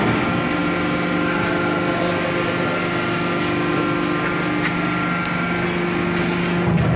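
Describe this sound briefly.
Hydraulic power unit of a four-column deep drawing press humming steadily with several held tones.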